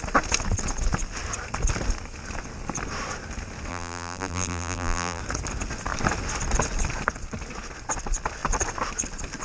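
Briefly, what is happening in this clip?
Downhill mountain bike rolling fast over a dirt and stone trail: tyres crunching on the ground and a continuous uneven clatter of knocks and rattles from the bike over bumps, with wind rumble on the microphone.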